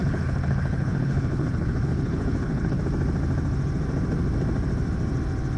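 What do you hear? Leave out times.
Helicopter engine and rotor drone heard from inside the cabin during flight: a steady, loud drone with a strong low hum.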